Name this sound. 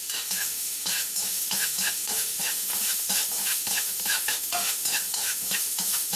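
stir-frying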